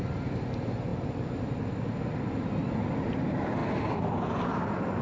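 Steady outdoor rumble of distant engine noise, swelling about three and a half seconds in and easing off near the end, as of a vehicle passing at a distance.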